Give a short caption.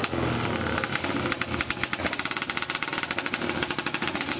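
Several vintage racing motorcycle engines running close by, their firing pulses overlapping throughout, among them a Velocette KTT Mk VIII single-cylinder four-stroke.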